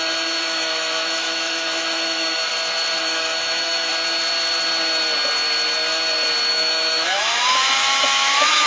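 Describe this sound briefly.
Electric drill running continuously, spinning a tube spool on its bit to wind fishing twine onto it. The motor whine holds steady.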